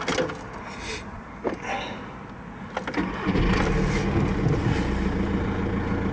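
VW Golf Mk5 engine cranking and starting about two and a half seconds in, catching quickly and settling into a steady idle: a test start after the fuel pump was replaced. A few light clicks come before it.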